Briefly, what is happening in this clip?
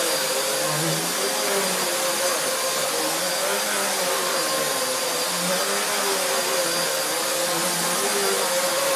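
Hoover Nano Lite 12-amp upright vacuum cleaner.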